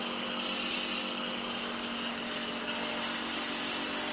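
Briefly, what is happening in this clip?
Pressure washer running steadily.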